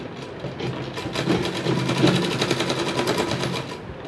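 A black domestic sewing machine stitching through cloth. Slow needle strokes quicken about a second in into a fast, even run of stitching, which stops just before the end.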